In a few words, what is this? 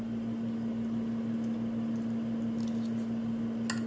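cutlery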